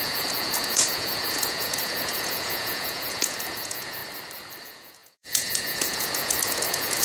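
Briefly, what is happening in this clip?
Wood fire of logs and broken pallet planks crackling in a glass-fronted fireplace, with irregular sharp pops over a steady hiss.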